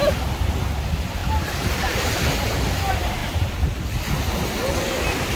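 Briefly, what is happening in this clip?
Surf washing onto a sandy beach with wind buffeting the microphone.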